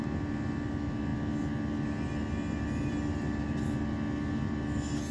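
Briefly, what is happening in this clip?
Jet airliner cabin noise in the climb after take-off: a steady engine drone with two strong low hums over a constant rush of air, heard inside the cabin.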